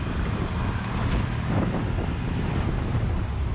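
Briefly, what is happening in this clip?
Loud, gusty wind rushing over the microphone of a handlebar-mounted camera as a road bike rides fast close behind a flatbed truck. A low rumble of the truck and road runs underneath.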